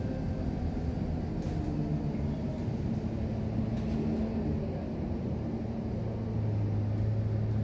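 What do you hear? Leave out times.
Scania K230UB bus's diesel engine running under way, heard from inside the cabin.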